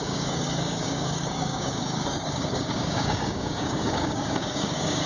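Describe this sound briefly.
Small go-kart engines running as the karts drive round a track, heard from aboard one kart, the engine note wavering a little with the throttle under a steady rushing noise.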